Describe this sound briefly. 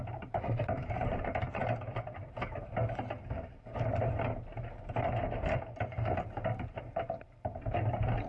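Underwater, a wire box-style crab trap and its bait holder rattle and knock almost without pause as a sea lion tugs and bites at the bait inside, heard through the camera's waterproof housing. The clatter is dense and rapid, with a few short lulls.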